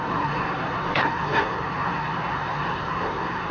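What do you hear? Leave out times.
Utility knife blade drawing through elephant leather against a cutting mat: a few light clicks.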